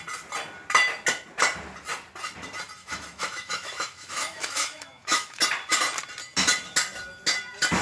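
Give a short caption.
Hand work on a concrete tomb surface: a busy, irregular run of scrapes and small metallic clinks and taps as the tomb is worked over for repainting.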